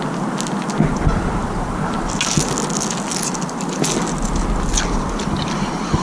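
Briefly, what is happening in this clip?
Scattered small clicks and taps from a fishing rod, reel and lure being handled, over a faint steady hiss.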